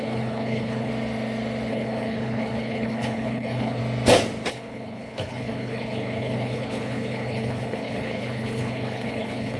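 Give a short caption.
Wiper rag baler machine running steadily with a constant mechanical drone.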